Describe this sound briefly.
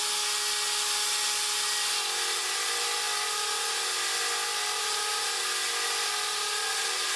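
CNC router spindle (Mafell FM 1000 router) spinning a 6 mm two-flute end mill at about 25,000 rpm and cutting 5083 aluminium, a steady high whine over the hiss of the cut.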